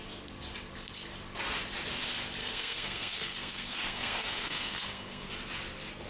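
Thin plastic bag crinkling and rustling as it is picked up and handled. There is a sharp crackle about a second in and another near four seconds.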